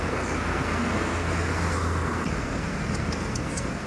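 Road traffic: a passing motor vehicle's steady engine rumble and tyre noise, which drops away about two and a half seconds in.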